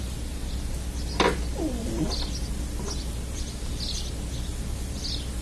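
Small birds chirping in the background, a short high chirp every second or so. About a second in, a click, then one low cooing call.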